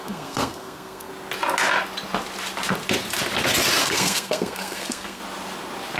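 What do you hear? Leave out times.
Cookware handled on a gas stovetop: a string of separate knocks, clinks and rattling clatters.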